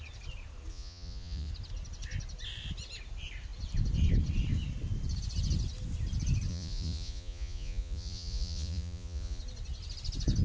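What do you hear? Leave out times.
Cicada calling.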